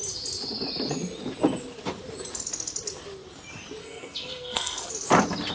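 Garden birds chirping, with a few knocks and clunks from the lawn mower being handled and lifted onto a glass table; the loudest clunks come near the end.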